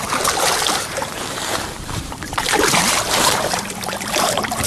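A hooked smallmouth bass thrashing and splashing at the surface beside a kayak, in a run of irregular splashes.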